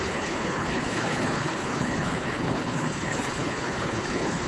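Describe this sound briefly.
Steady city street traffic noise from passing cars and buses.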